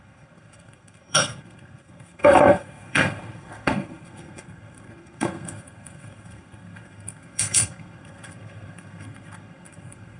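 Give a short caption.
Metal teaspoon scraping the soft crumb out of baked Yorkshire-pudding-style cakes and clinking against a bowl.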